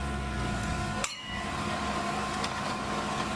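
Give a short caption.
Off-road 4x4's engine running steadily.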